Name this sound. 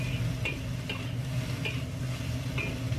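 wok stir-frying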